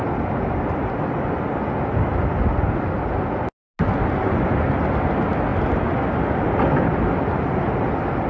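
Floodwater rushing through a street: a loud, steady rushing noise that cuts out for a moment about three and a half seconds in and carries on unchanged.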